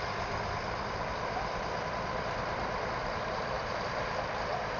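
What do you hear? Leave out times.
Komatsu crawler bulldozer's diesel engine running steadily under load as it pushes soil.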